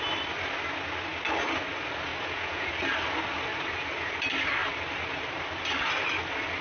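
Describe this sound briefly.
Namak paare deep-frying in hot oil in a kadhai, a steady sizzle.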